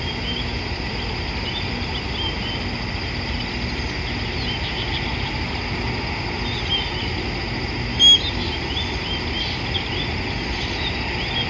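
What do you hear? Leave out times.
Outdoor bush ambience: many short bird chirps and calls scattered throughout.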